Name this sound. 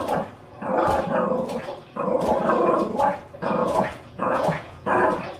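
dog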